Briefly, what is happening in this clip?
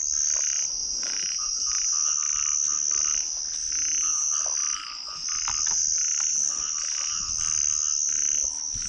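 Frogs calling after heavy rain.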